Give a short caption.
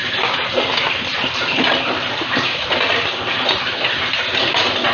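Tilapia frying in hot oil in a wok.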